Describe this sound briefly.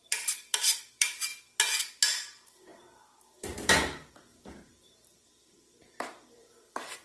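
Metal cutlery clinking and scraping against pots and dishes in a quick run of sharp strikes.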